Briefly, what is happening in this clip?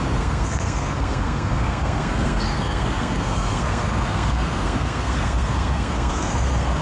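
Street ambience: a steady rumble of road traffic.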